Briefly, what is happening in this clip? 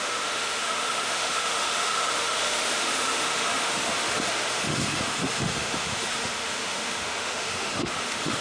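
A motor vehicle engine running steadily.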